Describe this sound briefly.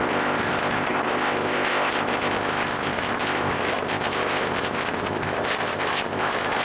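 Go-kart engine running steadily at speed, heard from a helmet-mounted camera.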